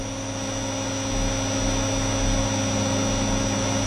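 Steady electrical hum and buzz from a bench power supply running a car audio amplifier, several steady tones, low and high, becoming slightly louder about one and a half seconds in. The buzz comes from the supply and does not pass through the amplifier.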